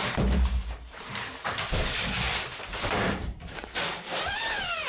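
Things being moved and set down during a garage clear-out: three loud thumps over about three seconds, then a short squeak that rises and falls near the end.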